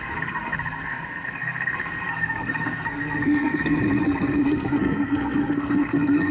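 Bimby (Vorwerk Thermomix) cooking robot running at 100 °C with its blade turning slowly in reverse while spaghetti cooks in the bowl: a steady motor whine over the crackle of bubbling water. About three and a half seconds in, a louder low hum joins.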